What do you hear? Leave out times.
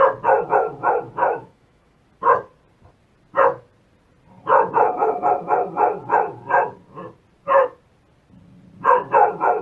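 A dog barking repeatedly, in quick runs of several barks with brief pauses between the runs.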